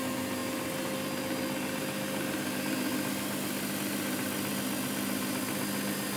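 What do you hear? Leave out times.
Walk-behind encapsulation carpet-cleaning machine running on carpet, a steady motor hum under a constant hiss.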